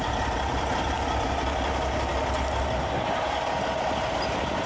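Kenworth semi truck's diesel engine running steadily with a low rumble.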